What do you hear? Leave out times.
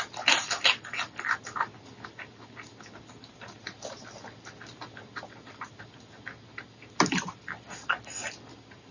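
Close-miked wet chewing, biting and lip smacking of a person eating braised pork leg curry with rice, in irregular short smacks, some much louder than others.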